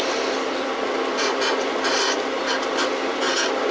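Felt-tip marker pen writing on paper: a series of short, faint scratchy strokes from about one and a half seconds in, as the figures are written out.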